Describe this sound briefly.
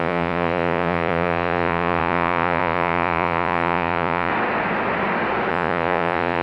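Airbus A330-300 airliner on final approach with its landing gear down.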